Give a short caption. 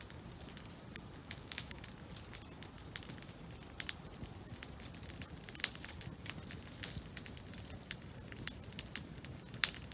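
Wood campfire crackling, with scattered sharp pops.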